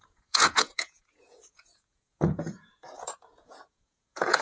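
Several sharp metallic clinks and knocks at irregular intervals: brass door-lock hardware and a cordless drill being handled on a wooden door.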